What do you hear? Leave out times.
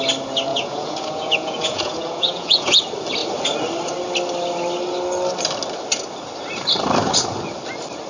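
Small songbirds at a feeder giving many short, high chirps and call notes, scattered throughout. A low droning hum of several steady tones runs underneath for much of the time.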